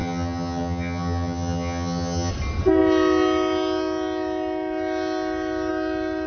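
Three-unit set of Union Pacific diesel-electric locomotives rumbling as they approach, then the lead unit's multi-note air horn sounding one long blast about three seconds in, held for about four and a half seconds.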